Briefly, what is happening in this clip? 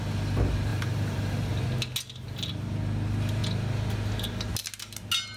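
Metal clinks and taps from the cylinder base nuts, washers and a wrench being worked at the base of a Harley-Davidson Shovelhead cylinder.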